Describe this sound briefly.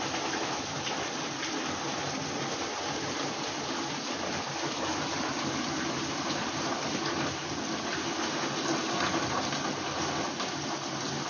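Steady rain falling, an even hiss, with a faint steady low drone underneath.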